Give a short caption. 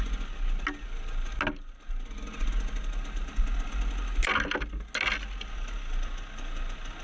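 KTM 300 two-stroke enduro motorcycle running on a rocky trail, picked up through a helmet camera with a steady deep rumble. Sharp knocks and clatter from the bike hitting rocks come now and then.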